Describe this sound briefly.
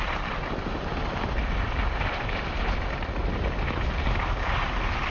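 Wind buffeting the microphone of a downhill skier, with the hiss of skis sliding over snow, steady throughout.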